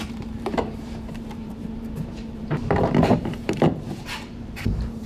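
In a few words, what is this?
tile trim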